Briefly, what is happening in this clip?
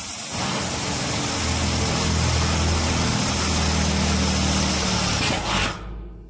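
Cordless drill running steadily, its twist bit cutting into the steel top of a metal barrel.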